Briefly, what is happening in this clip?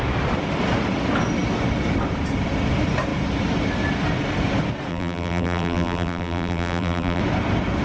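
A train of coaches running close past a station platform: a loud, steady rumble of wheels on the track.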